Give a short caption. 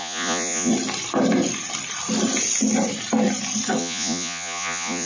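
Chopped garlic, dried shrimp and mushrooms sizzling in hot chicken fat in a non-stick pan, with a wooden spatula scraping and knocking against the pan in irregular strokes as the food is stirred.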